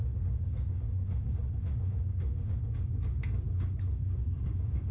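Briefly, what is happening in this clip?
A steady low mechanical hum, with a few light metallic clinks and taps in the latter part as steel strips are handled on a bending jig.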